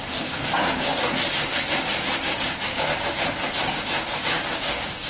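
Hands rubbing briskly back and forth over a lying patient's hip and trousers during a manual-therapy massage: an even, rapid swishing, about five or six strokes a second.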